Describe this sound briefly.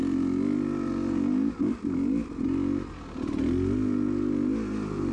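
2019 Beta 300RR Race Edition's two-stroke single-cylinder engine revving up and down with the throttle while the dirt bike is ridden.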